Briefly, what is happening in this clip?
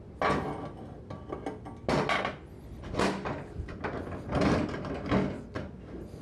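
Metal clanks and knocks as the table of a 1954 Shopsmith Mark V is handled and fitted onto the machine.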